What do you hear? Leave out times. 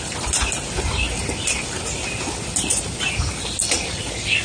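Scattered raindrops tapping close to the microphone.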